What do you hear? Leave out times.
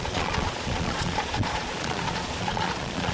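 Footsteps of a column of soldiers marching past on grass: a run of irregular soft boot knocks and scuffs.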